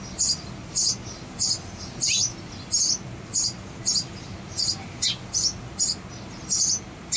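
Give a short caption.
Sparrows chirping.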